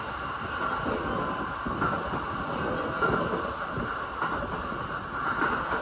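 Steady running noise of a JR Keihin-Tohoku/Negishi line electric commuter train at speed, heard from inside the carriage: a continuous rumble of wheels on rail.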